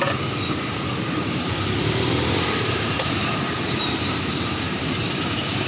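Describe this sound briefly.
Steady street traffic noise, with vehicles running.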